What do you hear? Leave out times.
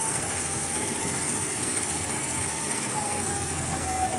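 Richpeace multi-head computerized embroidery machine running, a dense, steady mechanical clatter of needles and frame drive.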